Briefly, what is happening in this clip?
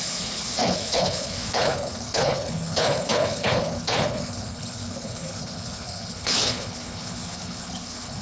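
Automatic car wash machinery heard from inside the car, a steady hum.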